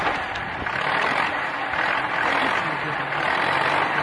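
Farm tractor's diesel engine running steadily.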